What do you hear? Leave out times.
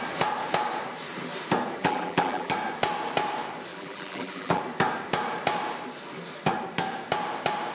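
Power hammer striking a glowing stacked Damascus steel billet, squeezing the layers together to forge-weld them.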